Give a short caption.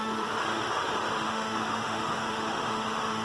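Freshly restored 1918 Emerson electric desk fan starting up and running.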